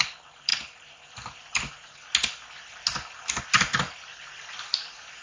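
Computer keyboard typing: about a dozen separate keystrokes at an unhurried, uneven pace, faint.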